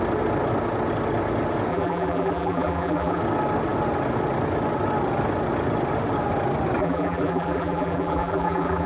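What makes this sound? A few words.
diesel engine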